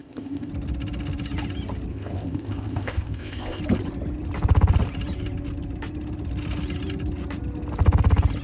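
Fishing reel clicking rapidly in short bursts, several times, as a fish is played on a bent rod, over a steady hum.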